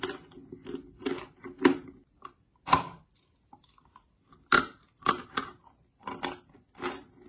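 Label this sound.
chalk chewing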